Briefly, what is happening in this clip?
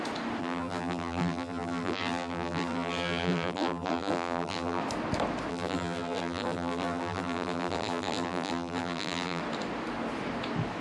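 Small screwdriver undoing the cap screws on a motorcycle front brake fluid reservoir, with light metallic clicks and ticks.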